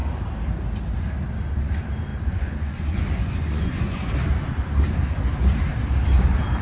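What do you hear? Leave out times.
Double-stack intermodal freight train of well cars passing close by: a steady low rumble of steel wheels on rail, with frequent clicks and clatter.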